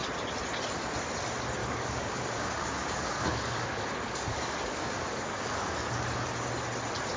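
Running water: a steady rushing hiss with a few faint ticks and drips.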